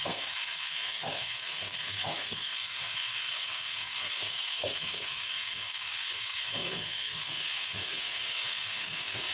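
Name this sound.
hiss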